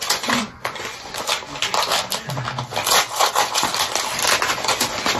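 A small advent-calendar gift being unwrapped by hand: packaging rustling and crinkling, with irregular small clicks and taps.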